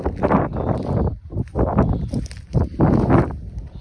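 Footsteps crunching through dry cut branches and wood chips, in three or four heavy surges, over a low rumble on the phone's microphone.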